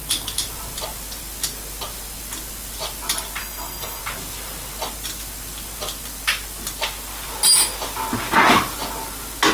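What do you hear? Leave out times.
Metal clicks and knocks from a lathe's three-jaw chuck being turned and tightened by hand.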